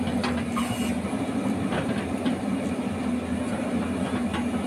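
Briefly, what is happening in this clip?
Hyundai 215L crawler excavator's diesel engine running steadily under hydraulic load as it swings a loaded bucket of mud over to a dump truck, with a few sharp knocks and clanks scattered through.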